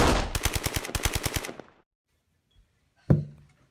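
Burst of rapid automatic machine-gun fire, about ten shots a second for about a second and a half, then a single heavy thump about three seconds in.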